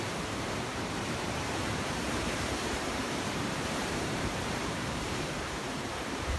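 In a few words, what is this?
ocean waves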